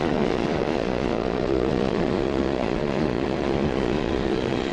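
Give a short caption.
New York City subway train running on the rails: a steady, loud rumble of wheels on track.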